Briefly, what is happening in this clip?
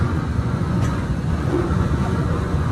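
Steady low rumble of street noise at a food stall, with a few sharp clicks scattered through it.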